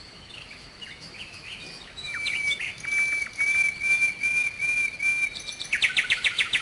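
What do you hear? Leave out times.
Birdsong.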